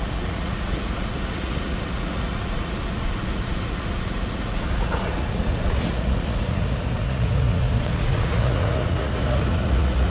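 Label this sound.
vehicle engine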